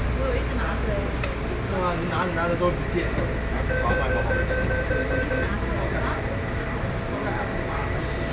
內湖區, Taipei City - Neihu Line (Taipei Metro)
from Gangqian Station to Dazhi Station
Binaural recordings